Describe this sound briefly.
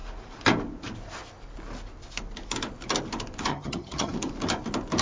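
Ratchet tie-down strap being cranked tight on a flatbed.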